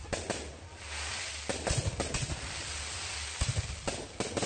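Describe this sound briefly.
Fireworks display: aerial shells launching and bursting in a rapid, near-continuous series of bangs and crackles.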